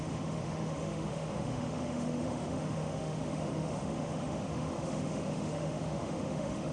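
Steady cabin noise of a Boeing 787-9 airliner on approach, heard from inside the cabin: the even rush of airflow and the rumble of its GEnx-1B engines, with a low steady hum under it.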